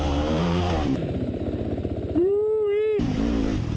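Dirt bike engine running low and uneven, then revved sharply once about two and a half seconds in for under a second before dropping back.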